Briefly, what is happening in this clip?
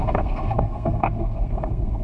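Steady wind noise on the microphone and water moving against the hull of a small fishing boat at sea, with scattered light clicks and knocks.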